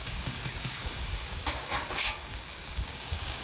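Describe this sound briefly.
Shredded hash browns sizzling in ghee on a hot flat-top griddle, with a metal spatula scraping and clacking against the cooktop as the patties are turned.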